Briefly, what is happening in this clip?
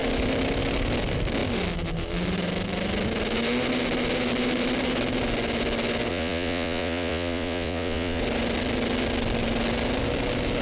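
Snowmobile engine running at a steady cruising speed over a rushing noise.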